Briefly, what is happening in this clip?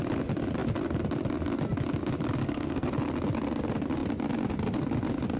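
A dense fireworks barrage: many shells bursting at once, their overlapping booms and crackle merging into one continuous loud rumble with no gaps.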